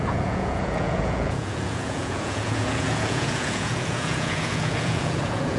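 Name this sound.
vehicle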